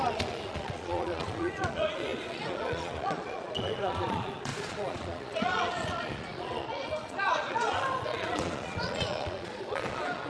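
Several voices shouting across an indoor futsal game, with the ball being kicked and bouncing on a wooden sports-hall floor in sharp knocks throughout.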